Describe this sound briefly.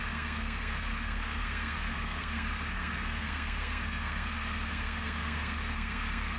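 Light propeller aircraft's piston engine running steadily in cruise, a constant low drone with airflow noise over it and no change in power.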